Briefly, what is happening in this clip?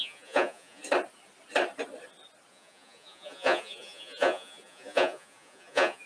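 Kitchen knife chopping vegetables on a cutting board: about eleven sharp, separate strokes, unevenly spaced.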